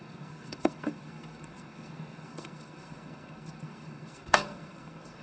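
Light handling knocks from stainless steel trays, over a steady low hum. There are two soft knocks about half a second in and one sharper knock with a short ring past the middle.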